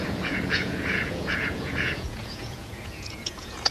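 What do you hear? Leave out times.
Mallard ducks quacking.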